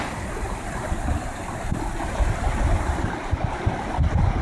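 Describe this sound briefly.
Rocky creek running with a steady rush of water, with uneven low rumbles of wind on the microphone.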